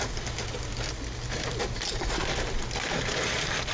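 Aluminium foil crinkling in scattered crackles as foil-wrapped ribs are handled, over a low steady hum.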